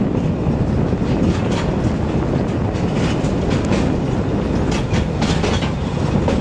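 Narrow-gauge railway carriage running along the track: a steady rumble of wheels on rails with scattered clicks and clacks, heard from an open-sided car.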